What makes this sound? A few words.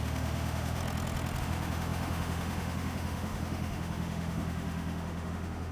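tractor engine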